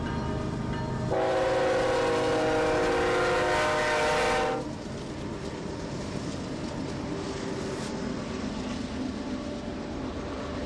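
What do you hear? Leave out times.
BNSF freight locomotive's multi-note air horn sounding the grade-crossing signal, long, long, short, long, the last blast the loudest, over the rumble of the diesel engines. After the horn, the locomotives and freight cars roll past with a steady rumble and clatter.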